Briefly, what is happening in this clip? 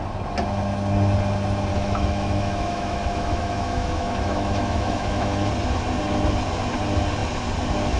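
Hoover Quattro 1100 front-loading washing machine running mid-cycle: a steady low hum.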